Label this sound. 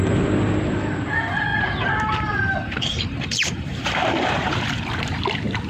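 rooster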